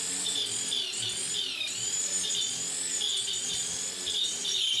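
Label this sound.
power tool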